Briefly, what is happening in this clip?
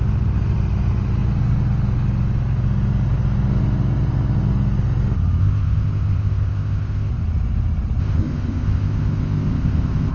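Harley-Davidson V-twin motorcycle engine running at road speed.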